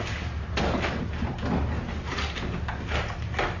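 Large cardboard shipping box being handled on a table: a few knocks and scrapes of cardboard, the loudest about a second in.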